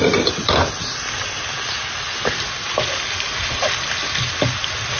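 Minced beef frying with chopped onions in a non-stick wok, a faint steady sizzle. A wooden spatula knocks sharply against the pan twice in the first second, then taps lightly a few more times as it stirs the meat.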